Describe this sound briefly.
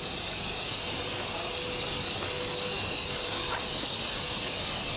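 Outdoor ambience of insects droning in the trees.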